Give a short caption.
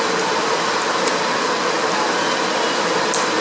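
A few faint key clicks as a command is typed on a laptop keyboard, over a steady background hum.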